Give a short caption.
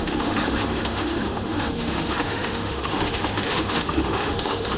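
Liquid jetting from a hose fitting into a bucket and splashing, with a steady low pump hum underneath: the return flow of a muriatic acid and water solution being circulated through a pressure washer heater coil to descale it.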